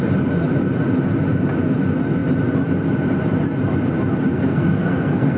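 Steady cabin drone inside a Boeing 737-800 taxiing after landing: engine and cabin air noise, with a thin steady high tone over it.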